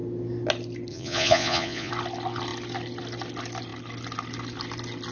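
Water being poured into a plastic measuring jug sitting on a kitchen scale. The pour starts a little over a second in with a splash and runs on as an uneven trickle. A single click comes just before it, over a faint steady low hum.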